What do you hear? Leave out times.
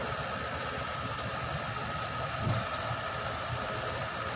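Eicher tipper truck's hydraulic hoist raising the loaded dump body.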